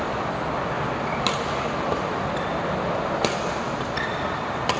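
Badminton rackets striking the shuttlecock in a rally: three sharp hits about a second and a half apart, over a steady hiss of heavy rain.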